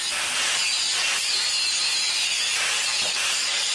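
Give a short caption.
Angle grinder grinding steel, hogging a hairline crack out of a splitting-wedge blade before it is welded. A loud, steady grind with a high whine that wavers slightly.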